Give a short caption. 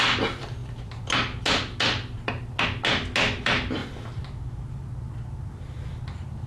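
Hammer tapping a homemade plastic seal driver to press a new front crankshaft seal into the engine's front cover.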